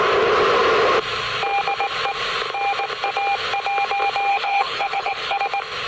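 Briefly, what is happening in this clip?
Icom IC-2730A FM transceiver with its squelch open, receiving a Space Station pass: steady loud hiss throughout.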